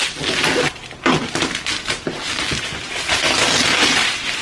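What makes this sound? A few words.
plastic wrap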